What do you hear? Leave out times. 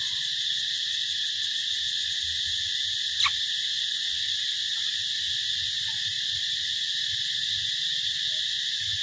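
Steady, unbroken insect chorus: a high-pitched drone sitting at two pitches.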